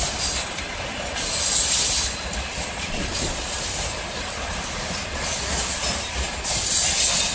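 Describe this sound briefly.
Freight train of loaded flatcars rolling past close by.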